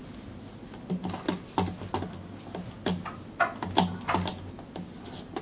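Irregular clicks and taps of computer keys being pressed, about a dozen scattered over a few seconds.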